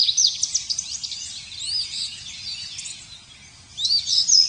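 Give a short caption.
A songbird singing.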